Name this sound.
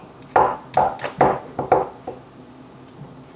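chewing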